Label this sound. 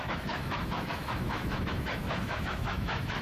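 steam locomotive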